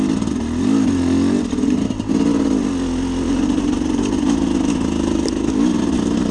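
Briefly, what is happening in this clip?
Sherco SE 300 Factory two-stroke enduro engine being ridden over rough rocky ground, its note rising and falling as the throttle is opened and shut again and again. Short knocks and clatter run through it.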